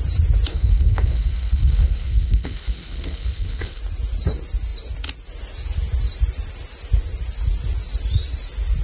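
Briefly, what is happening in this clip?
Wind buffeting the microphone in a low, uneven rumble, over a steady high-pitched insect drone from the meadow.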